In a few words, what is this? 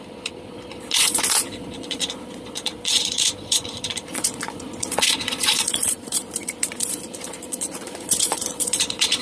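hand tools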